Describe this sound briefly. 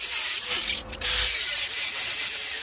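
Power tool working steel angle iron.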